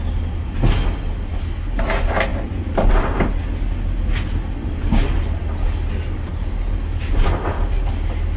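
Pacer diesel railbus running with a steady low rumble, overlaid by irregular clunks and rattles every second or so.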